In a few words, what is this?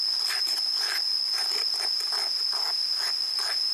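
spoon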